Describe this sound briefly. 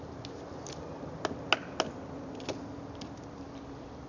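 Wooden baton striking the spine of a Mora Bushcraft knife, driving the blade into a branch.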